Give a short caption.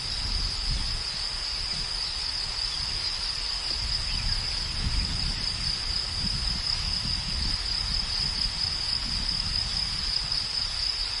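Steady, high-pitched chorus of insects over a low rumble of wind that swells and fades.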